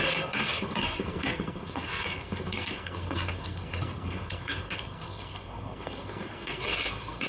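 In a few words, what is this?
cutlery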